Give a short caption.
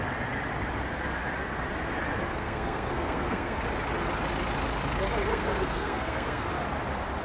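Town-centre street ambience: a steady rumble of car traffic.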